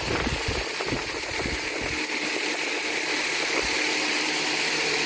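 Steady background hum and hiss, like a running fan or appliance, with a few irregular low rumbling knocks in the first two seconds.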